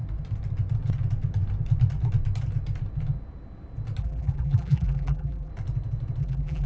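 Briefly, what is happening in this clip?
Typing on a computer keyboard: fast runs of key clicks, broken by a few brief pauses.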